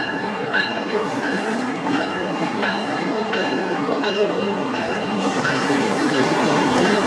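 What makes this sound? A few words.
passenger train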